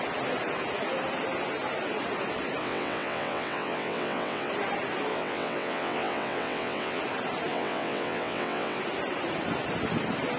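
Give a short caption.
Steady, unbroken rushing of water as floodwater covers a railway station platform.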